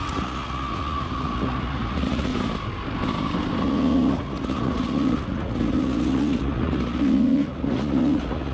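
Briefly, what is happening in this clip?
Dirt bike engine pulling along a rough trail, its revs rising and falling in short bursts as the throttle is worked, over a steady rushing noise.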